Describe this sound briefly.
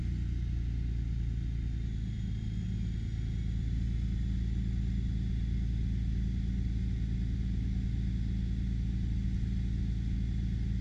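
Truck engine running steadily while it powers the Altec aerial boom, with a thin high whine over it that dips in pitch now and then as the boom moves.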